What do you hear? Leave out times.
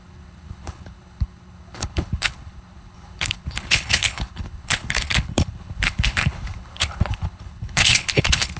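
Rapid plastic clicking and clacking of a MoYu GTS3 M 3x3 speedcube being turned fast during a timed solve.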